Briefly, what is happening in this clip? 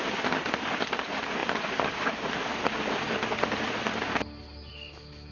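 Heavy rain falling on forest foliage: a dense, steady hiss dotted with countless individual drop hits.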